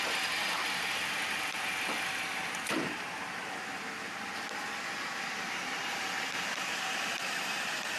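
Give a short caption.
2002 Dodge Stratus engine idling steadily, just after starting, slowly growing fainter.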